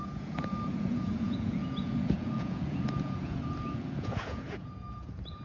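Garbage truck's reversing alarm beeping steadily, about two beeps a second, over the low rumble of its diesel engine, which fades near the end.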